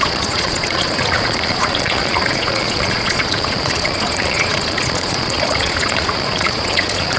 Green House Hostel, Puli Township - Early morning
Frog calls, Small ecological pool, Early morning, Chicken sounds
Zoom H2n MS+XY